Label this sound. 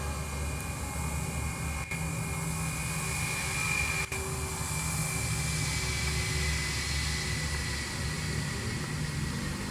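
jet engine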